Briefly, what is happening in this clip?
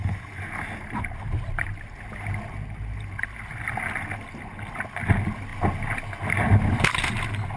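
Water rushing and splashing along the hull of a 29er sailing skiff moving fast under sail, with wind buffeting the boat-mounted microphone.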